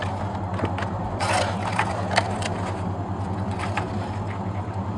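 Light scrapes and faint clicks of EPP foam airframe pieces being pressed together and handled by hand, over a steady low hum, with a short hiss about one and a half seconds in.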